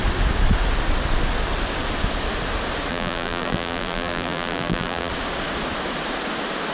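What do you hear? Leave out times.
Steady rush of a river running over rocks.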